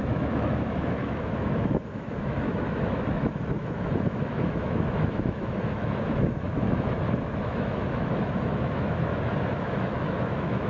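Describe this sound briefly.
Vintage pull-type combine harvester and the tractor towing it running steadily while cutting and threshing wheat, with a continuous mechanical clatter and engine noise.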